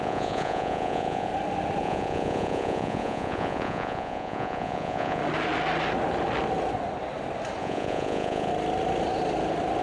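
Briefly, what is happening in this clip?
Kart engine heard from the driver's seat, its pitch rising under acceleration on the straights and dropping off into the corners, over and over.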